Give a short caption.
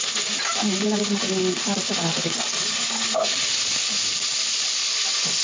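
Onions and vegetables sizzling in hot oil in an aluminium pot, a steady frying hiss throughout.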